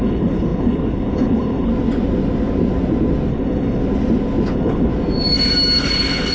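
V100 diesel locomotive running with its engine rumbling steadily and its wheels rolling on the track, with a few sharp clicks from rail joints. About five and a half seconds in, a high, steady wheel squeal sets in as the locomotive takes curving track through the points.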